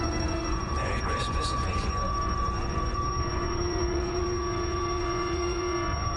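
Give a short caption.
Science-fiction spaceship interior ambience.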